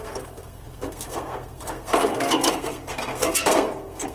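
Metal scraping and clattering inside a steel burn barrel as the perforated steel bottom grate is handled and set in place, in irregular bursts with the loudest stretch in the second half.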